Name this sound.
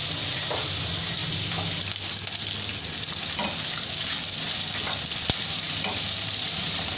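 frying food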